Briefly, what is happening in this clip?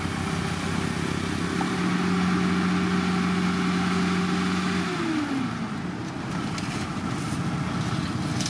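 Diesel engine of heavy road-construction machinery running steadily.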